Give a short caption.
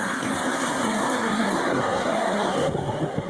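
A group of road bicycles passing close by with a following car.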